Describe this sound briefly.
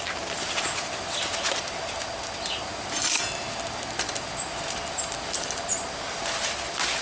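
Wood fire crackling with scattered small pops in a folding steel stick stove under a pot.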